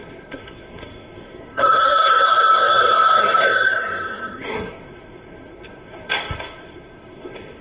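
A telephone bell rings once, loudly, starting about one and a half seconds in and fading away over about two seconds. A single sharp knock comes a little later.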